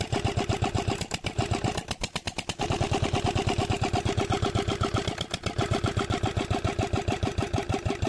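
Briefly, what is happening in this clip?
Old stationary diesel engine running with a fast, even exhaust beat.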